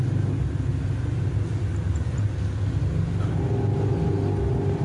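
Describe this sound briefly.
Steady low machine rumble.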